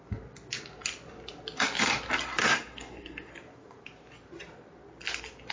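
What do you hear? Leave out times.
A small plastic powder sachet from a DIY candy kit being cut open with scissors and crinkled in the fingers, with light plastic clicks.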